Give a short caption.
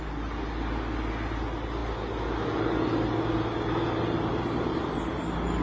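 Steady low rumbling roar from an erupting volcano, Fuego, as its ash column billows and ash clouds pour down its flank.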